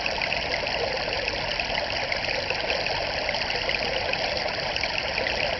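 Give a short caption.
Steady, even rushing of running water, like a flowing stream, unbroken throughout.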